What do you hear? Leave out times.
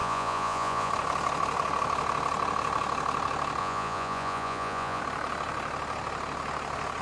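A 1998 Ford F800's Cummins 5.9-litre straight-six diesel idling steadily. Close to the open engine bay, a steady whine sits over the idle.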